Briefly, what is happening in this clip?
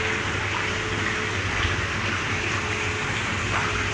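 Swimming pool water features running: jets of water splashing steadily into the pool with a constant rushing, churning sound.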